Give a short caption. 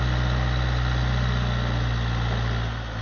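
Manitou MT932 telehandler's diesel engine running while the boom is worked.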